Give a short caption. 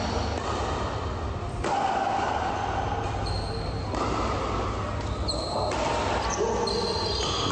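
Badminton doubles rally in a large hall: rackets striking the shuttlecock and shoes squeaking on the court, with players' voices.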